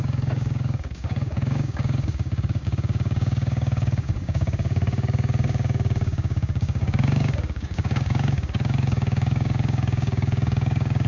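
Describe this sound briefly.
Honda FourTrax ATV's single-cylinder engine running steadily under throttle, with a few brief dips in the engine note.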